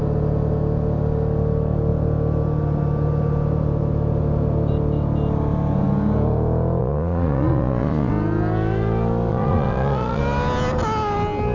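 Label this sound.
motorcycle engine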